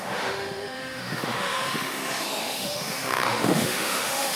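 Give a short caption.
Align T-Rex 700N nitro RC helicopter in aerobatic flight: its two-stroke glow engine and rotor running steadily.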